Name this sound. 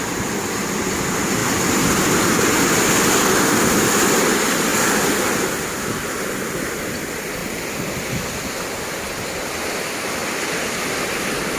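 ocean waves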